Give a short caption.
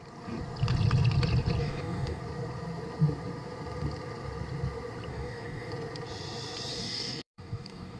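A scuba diver's regulator breathing underwater, picked up through the camera housing: hissing inhalations and low bubbling rushes of exhaled air, over a steady hum.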